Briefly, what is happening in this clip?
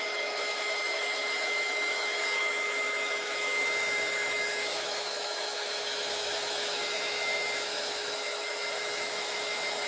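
Heat gun blowing hot air to dry acrylic paint on a rock: a steady rush of air with a high motor whine.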